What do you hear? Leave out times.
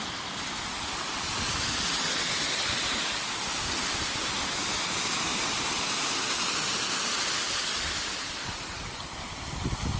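Small waves washing onto a lake beach, the surf swelling and easing.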